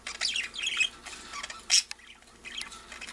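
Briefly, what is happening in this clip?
Budgies chirping and chattering in runs of short, quick, scratchy calls.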